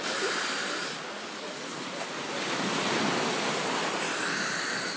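Surf washing on a shingle beach, with wind on the microphone, swelling louder about halfway through and easing again.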